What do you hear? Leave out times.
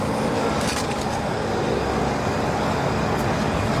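Steady rumble of vehicle engines and roadway traffic.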